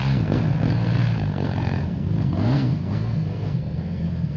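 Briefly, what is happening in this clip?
Off-road dirt bike engines running continuously on a trail.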